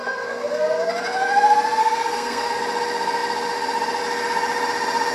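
Electric stand mixer motor speeding up with a rising whine over about two seconds, then running steadily at high speed while beating a marshmallow filling.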